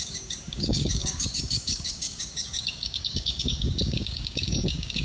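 Birds chirping in quick, busy runs, with irregular low rumbles breaking in from about a second in and again through the second half.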